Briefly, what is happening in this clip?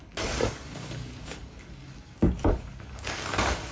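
Plastic mailer bag and bubble wrap rustling and crinkling as boxes are pulled out, with several sharp knocks of cardboard boxes set down on a desk.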